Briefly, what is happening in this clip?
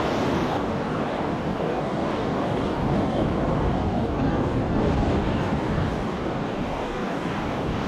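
Ocean surf washing in and out over the shallows, a steady rushing hiss.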